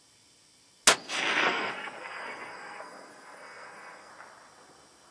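A single .308 rifle shot with a 155-grain Sierra load about a second in: one sharp crack, then a long echo that dies away over about four seconds.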